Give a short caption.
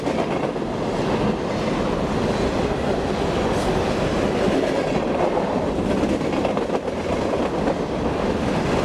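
Freight train of covered hopper cars rolling past at speed: a steady rumble and rattle of steel wheels, with rapid clicking over the rail joints.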